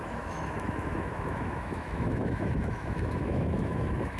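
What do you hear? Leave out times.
Wind buffeting the microphone with road rumble while riding an e-bike, gusting louder now and then, over a faint steady whine.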